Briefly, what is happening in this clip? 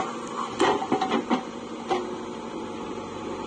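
JCB 3DX backhoe loader's diesel engine running steadily as the backhoe digs earth and swings it over to a tractor trolley.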